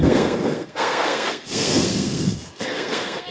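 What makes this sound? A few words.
breathing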